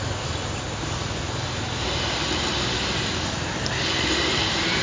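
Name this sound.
room noise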